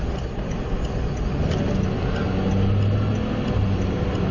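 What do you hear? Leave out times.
Car engine and road noise heard from inside the vehicle: a steady low rumble.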